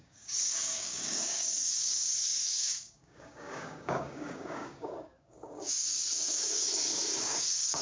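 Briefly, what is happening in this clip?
Insignia canned compressed-gas duster spraying through its red extension straw between laptop keys, blowing out dust.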